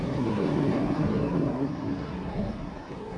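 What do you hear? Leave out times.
Sea waves breaking and washing up the shore right around the microphone.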